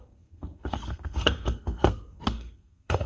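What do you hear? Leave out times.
Metal tools and shock parts being handled on a workbench and set in a bench vise: a run of clanks and knocks, a short lull.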